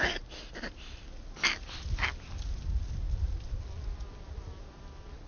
Sound effects > Animals
250830 12h02 Gergueil - Cat in bush
Subject : After finishing recording the bells in Gergueil, I noticed a cat was standing behind me. I decided to record it as it was going into a bush/high grass. Date YMD : 2025 August 30 Around 12h02 Location : Gergueil 21410 Bourgogne-Franche-Comté Côte-d'Or France. Sennheiser MKE600 with stock windcover. P48, no filter. A manfroto monopod was used as a boompole. Weather : A little windy more than the wind-cover could handle. Processing : Trimmed and normalised in Audacity.
single-mic, cat, mke600, sennheiser, 21410, outdoor, France, Gergueil, Cote-dor, pet-door, Hypercardioid, mke-600